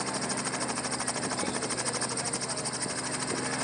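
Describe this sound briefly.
Light two-bladed helicopter running on the ground with its rotor turning, a steady drone of engine and rotor before takeoff.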